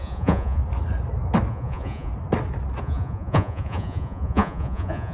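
A person's feet landing on gravel during repeated in-place jumps, one sharp landing about once a second.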